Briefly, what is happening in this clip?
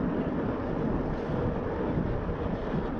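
Steady wind rush and riding noise on an action camera's microphone from an e-mountain bike moving along, with a few faint ticks; the Bosch Performance Line motor is hardly audible.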